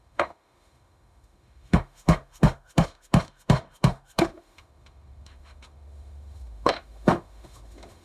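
A screwdriver being driven down through the spark plug holes of a Toyota 7A-FE aluminium valve cover to knock out the old leaking spark plug tube seals, some already split: a run of about eight sharp knocks, roughly two and a half a second, then two more knocks and a few lighter taps.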